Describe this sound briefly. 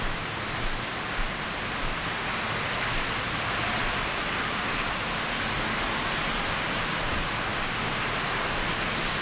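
Steady rushing of flowing water echoing through an indoor water-park hall, from the water running down the waterslides.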